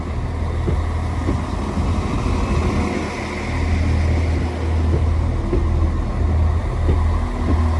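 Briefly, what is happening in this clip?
Class 196 diesel multiple unit's underfloor diesel engines running with a steady low rumble as the train rolls slowly past along the platform on arrival.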